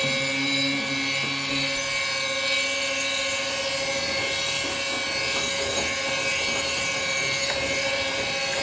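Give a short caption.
Bolt stick blender running on its high setting in a bucket of cold-process soap batter, blending the oils and lye toward trace: a steady motor whine whose lower hum shifts as the head is moved through the batter.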